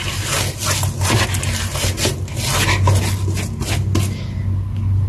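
Hands kneading a soft dough of mashed potato and cooked semolina in a plate: soft, irregular squishing and rubbing strokes, which thin out about four seconds in, over a faint low hum.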